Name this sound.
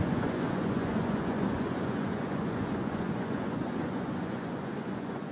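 waterfall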